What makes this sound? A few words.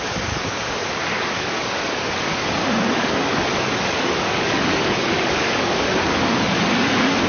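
wind noise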